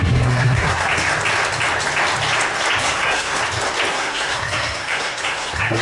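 Light applause from a small group of people, a steady patter of claps that slowly fades out.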